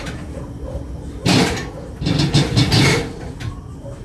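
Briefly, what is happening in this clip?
A series of sharp knocks and clatters from things being handled.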